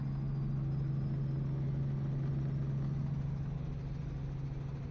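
Helicopter in flight heard from inside its cabin: the rotor and engine make a loud, steady drone with a constant low hum.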